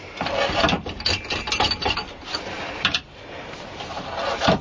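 Irregular metallic clicks, clinks and knocks of steel exhaust clamp brackets being handled and fitted around the exhaust pipes under a car, with a louder knock near the end.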